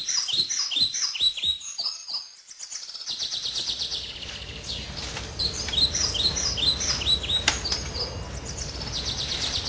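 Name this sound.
bird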